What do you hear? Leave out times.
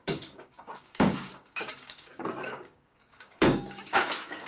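Glass and crockery being smashed with a hand-held striking tool on a board laid over a barrel.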